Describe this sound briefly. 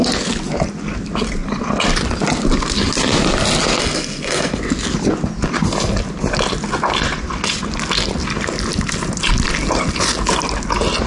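Close-up eating of a hot fried chicken sub sandwich: repeated bites into the crusty roll and crispy fried chicken, with crunching and chewing and the bread crackling as it is squeezed.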